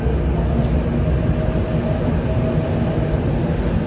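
Electric commuter train approaching a station platform: a steady low rumble with a faint steady whine over it.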